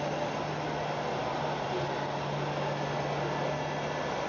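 Steady mechanical running noise with a low hum that breaks off briefly near the end.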